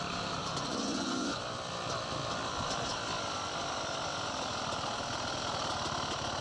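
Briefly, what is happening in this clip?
Dirt bike engines running steadily at low trail speed.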